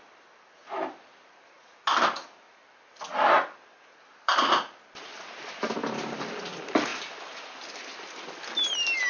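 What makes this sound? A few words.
glass jar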